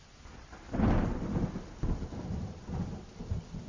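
A thunderclap breaks sharply about a second in and goes on as a low, uneven rumble, over the steady hiss of heavy rain.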